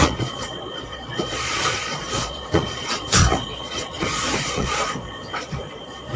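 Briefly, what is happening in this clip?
Packing tape being pulled off its roll and worked onto a cardboard box. There are a few short, sharp noises.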